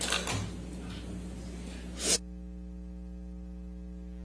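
A few faint rustles, then a sharp click a little past halfway and a steady electrical mains hum from the courtroom's audio playback line as it is switched in.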